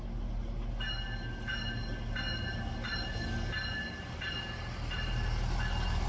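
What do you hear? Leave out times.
Union-Pearson Express diesel multiple unit passing close by: a steady low rumble of its engines and wheels on the rails.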